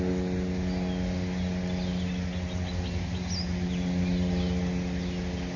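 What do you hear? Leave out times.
A steady mechanical hum holding one pitch, with a few short bird chirps over it.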